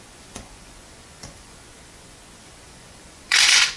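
Small fly-tying tools being handled while the thread head of a streamer is whip finished: two faint clicks early on, then a loud, short clatter near the end.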